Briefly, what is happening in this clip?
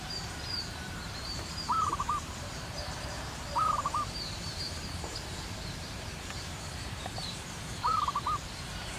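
Wild birds calling.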